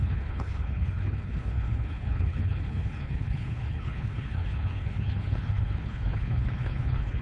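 Steady low rumble of distant road traffic, with faint thin tones held above it.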